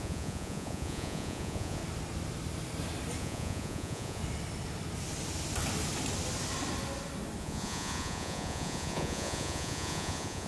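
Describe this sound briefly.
Heavy truck's diesel engine idling steadily, under a steady hiss that the driver suspects is an air leak.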